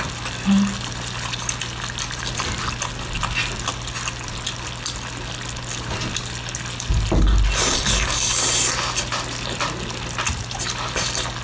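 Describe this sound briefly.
Wet squelching and cracking of a king tiger prawn being peeled by hand in sauce, with chewing and many small clicks.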